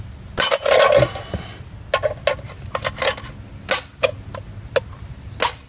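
Hammer blows driving a hand-held punch into an aluminum soda can, testing the strength of a brazing-rod patch: about a dozen sharp metallic cracks at an uneven pace, some louder than others.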